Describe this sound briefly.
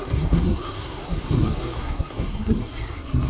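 Dirt bike engine running close up.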